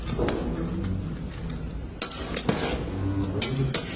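Metal spatula stirring meat chunks in sauce in a large stainless steel stockpot, with several sharp clinks and knocks of metal on the pot in the second half.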